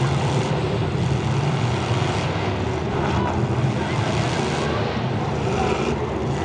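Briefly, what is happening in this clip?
Demolition derby cars' engines running together, giving a steady, loud engine din with no standout crash.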